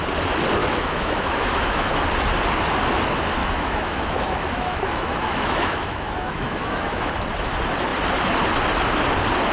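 Beach ambience: a steady wash of noise, like surf and wind, with faint voices of people in the distance.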